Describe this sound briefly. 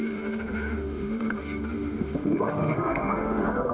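Underwater sound from a diving camera.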